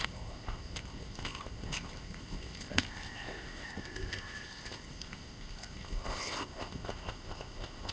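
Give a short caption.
Close-up eating sounds: chewing, crunching and wet mouth clicks as rice and small fried river fish are eaten by hand. Chickens cluck in the background.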